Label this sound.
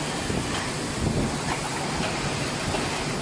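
factory machinery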